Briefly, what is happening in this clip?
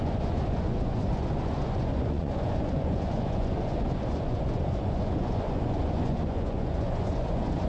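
A car driving at a steady pace: an even rumble of tyres on the road and engine hum, unchanging throughout.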